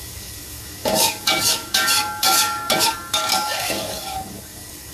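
Metal spatula scraping and stirring sauce around a metal wok, about six strokes starting a second in and stopping near the four-second mark, each stroke making the pan ring.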